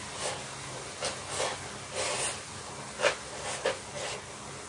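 Close-miked mouth sounds of slurping stir-fried ramen noodles and chewing: a string of short separate slurps and smacks, the loudest about three seconds in.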